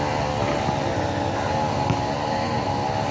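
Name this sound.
basketball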